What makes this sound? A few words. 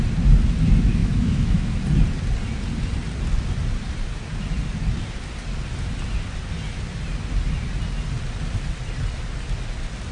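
rumble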